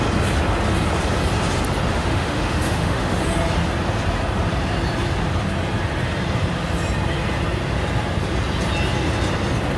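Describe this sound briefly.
Freight train cars rolling steadily past on the rails, a continuous heavy rumble with faint high wheel squeal at times.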